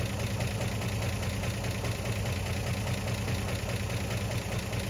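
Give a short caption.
1963 Chevrolet C10 pickup's 235 straight-six idling steadily while it warms up, before the thermostat has opened.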